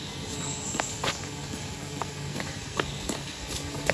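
Footsteps on a stone-paved path, a few steps a second and unevenly spaced.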